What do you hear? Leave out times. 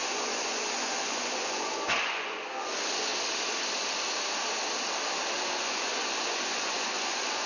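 Fireworks on the Scoppio del Carro cart: fountain fireworks spraying sparks with a steady rushing hiss.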